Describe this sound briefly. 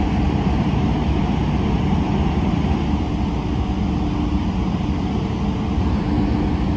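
Steady low drone of the ferry Excellent's engines and ventilation, with a hum of several steady tones under it. The hiss above the drone shifts a few times.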